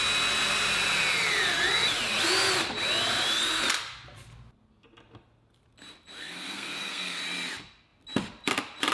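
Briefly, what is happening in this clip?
DeWalt cordless drill driving screws to fix a tabletop to its base.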